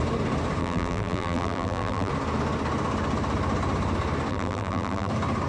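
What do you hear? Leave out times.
Swaraj 744 XT tractor's three-cylinder diesel engine idling steadily.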